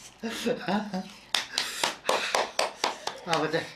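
Speech only: two people talking back and forth.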